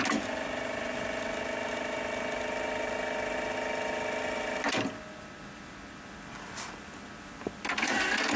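Akai GX-R60EX cassette deck rewinding tape: clicks of the transport buttons and mechanism, then a steady whirr of the tape winding back. A sharp clunk comes about four and a half seconds in, after which the whirr runs quieter, and more button clicks follow near the end.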